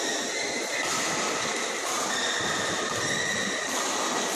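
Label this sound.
badminton racket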